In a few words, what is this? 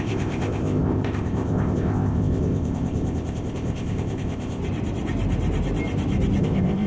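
crayon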